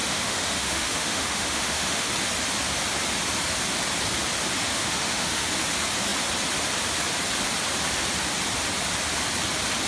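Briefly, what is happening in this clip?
Gürleyik waterfall pouring over stepped rock ledges: a loud, steady rush of cascading water close to the microphone.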